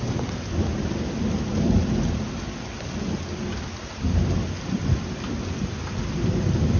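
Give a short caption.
Thunder rumbling over steady rain.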